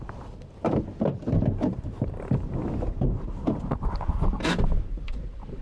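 A vehicle door being handled as someone climbs in: irregular knocks, scuffs and rustles close to the microphone, with a louder sharp scrape about four and a half seconds in.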